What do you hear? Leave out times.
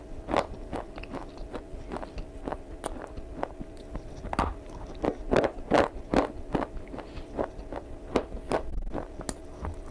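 Close-up crunching of edible slate (slate pencil pieces) being bitten and chewed: a dense, irregular run of sharp, brittle cracks.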